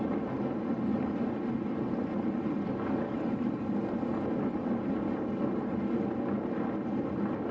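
Steady wind noise rushing over the microphone of a camera on a moving road bicycle.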